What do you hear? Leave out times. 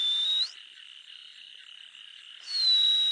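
A dense night chorus of frogs calling without pause in a paddy field.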